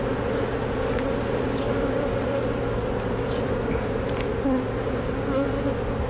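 Many honeybees buzzing in a steady, even hum around a beehive, the colony agitated and defensive. A couple of brief higher notes come about halfway through, as single bees pass close.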